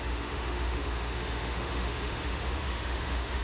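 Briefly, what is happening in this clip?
A steady, loud machine drone: a low rumble under an even rushing hiss, with no change in pitch.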